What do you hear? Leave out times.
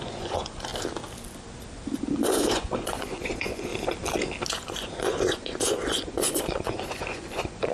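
A person chewing a mouthful of toasted tomato sandwich: repeated crunches of toasted bread between quieter chewing.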